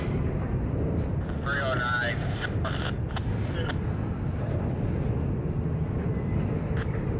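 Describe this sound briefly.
Freight train of covered hoppers and tank cars rolling slowly past, its steel wheels giving a steady low rumble on the rails.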